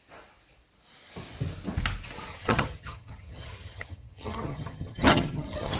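Footsteps and knocks from someone walking through a carpeted room and hallway, handling the phone as they go, with a louder clunk and a brief squeak about four and a half seconds in.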